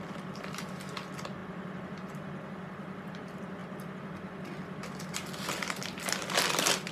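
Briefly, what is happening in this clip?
Snyder's pretzel bag crinkling and rustling as a hand reaches into it and handles it: brief rustles early on.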